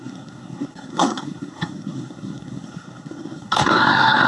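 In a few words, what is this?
disc tray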